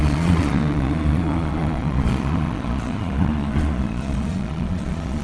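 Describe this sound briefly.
MTR Tseung Kwan O line M-Train running, heard from inside the carriage.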